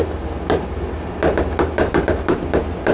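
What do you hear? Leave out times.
Chalk tapping against a chalkboard while writing: an irregular run of short, sharp clicks, one per stroke.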